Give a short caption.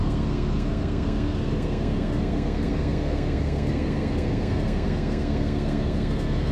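Light aircraft's engine and propeller running steadily in cruise flight, heard from inside the cockpit as a constant drone with a low hum.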